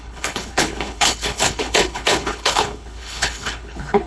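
Styrofoam takeout clamshell containers being handled and opened: a string of sharp squeaky clicks and creaks, several a second, that dies away near the end.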